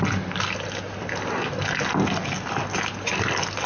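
Wooden spatula stirring a wet mixture of raw ground pork, grated vegetables and tomato sauce in a glass bowl: irregular squelching, scraping strokes.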